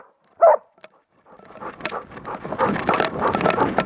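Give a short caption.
A moose-hunting dog barking at a moose it has found, heard very close from a camera on the dog itself. It gives fast runs of barks.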